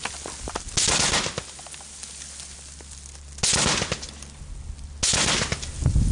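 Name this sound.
machine gun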